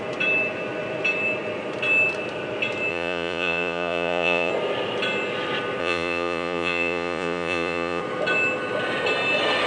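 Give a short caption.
Lionel Legacy O-scale Pennsylvania Railroad Trainmaster model freight train running.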